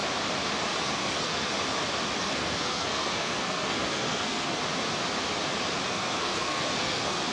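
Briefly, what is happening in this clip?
Kepler Cascades, a stepped waterfall on the Firehole River, rushing steadily.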